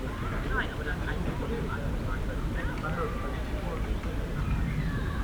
workum, het zool: marina, berth e - the city, the country & me: marina berth
the city, the country & me: august 4, 2012
Workum, The Netherlands, 4 August 2012